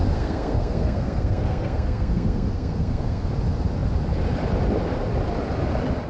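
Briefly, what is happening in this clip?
Sea surf washing on a beach, with wind rumbling on the microphone.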